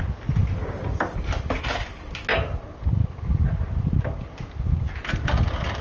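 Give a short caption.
Irregular metal clicks and clunks of a parting-tool holder being fitted and adjusted by hand on a lathe's quick-change tool post.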